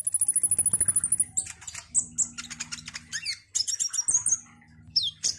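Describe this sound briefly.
Caged male kolibri ninja sunbird singing: rapid high-pitched chirps and twittering phrases.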